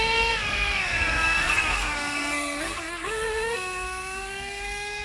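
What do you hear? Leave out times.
Traxxas Revo 3.3 nitro RC truck's two-stroke TRX 3.3 glow engine running at high revs on a speed run, a high-pitched whine.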